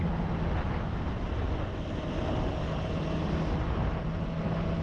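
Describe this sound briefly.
Motorcycle engine under way with wind rushing over the microphone.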